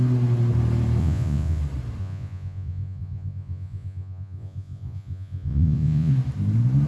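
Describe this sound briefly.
Ford Ranger pickup's engine revved hard again and again while the truck is stuck in deep flood water.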